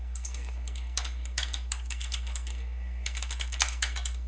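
Typing on a computer keyboard: a quick run of key clicks, a short pause about two and a half seconds in, then another brief run, over a steady low hum.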